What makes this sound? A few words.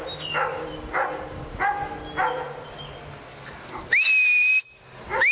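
dog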